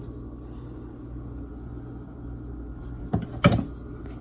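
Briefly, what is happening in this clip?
A kitchen knife pressing through a sheet of mung bean dough and knocking against the board beneath: a few scattered knocks.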